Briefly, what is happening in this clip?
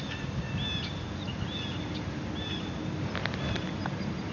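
Outdoor ambience: a small bird gives a series of short, repeated chirps, over a steady low rumble and a few faint clicks.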